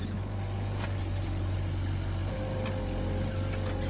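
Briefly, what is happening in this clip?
Knikmops KM 180 TE mini loader's engine and hydraulics working the tree clamp, the engine note rising and falling as the boom lifts and the clamp grips.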